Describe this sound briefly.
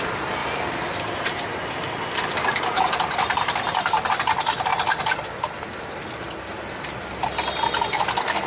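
Rapid metallic clattering of steel cooking utensils at a street-food griddle, in two long runs, over a low background of boiled eggs frying in oil on the griddle.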